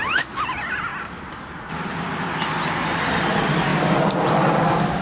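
Parrot Jumping Sumo robot's small electric wheel motors whining in quick rising spurts, with a few sharp clicks, as it drives in short starts. About one and a half seconds in, a longer stretch of motor and wheel noise on the asphalt builds up and grows louder.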